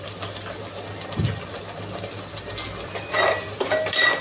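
Metal spoon scraping and clinking against the side of a metal pot, stirring spice powders into oil and ground masala paste. The stirring starts about three seconds in, after a quieter stretch with one soft thump.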